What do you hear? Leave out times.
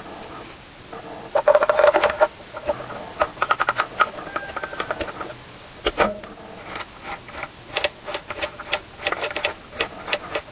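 Steel gears and shafts of a Gilera Sport 150 gearbox clinking and knocking against each other and the aluminium crankcase as they are fitted.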